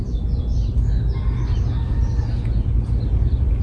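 Birds chirping faintly, a quick run of short falling chirps in the first couple of seconds, over a low steady rumble.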